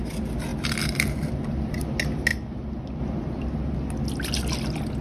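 Kitchen prep sounds in a stainless steel bowl: a short scraping of ginger on a fine metal grater about a second in, a few small clicks, then dark sauce poured splashing from a measuring cup near the end.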